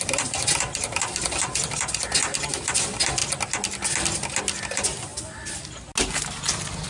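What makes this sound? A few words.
fuel hand pump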